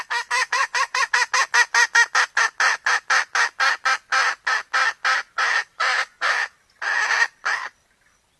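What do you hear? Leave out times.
Female junglefowl cackling.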